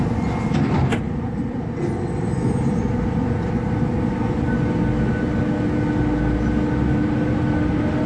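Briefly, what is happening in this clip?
Lille VAL rubber-tyred automated metro train running through a tunnel, heard from on board: a steady rumble of the running gear with the whine of the traction motors, and a couple of sharp knocks.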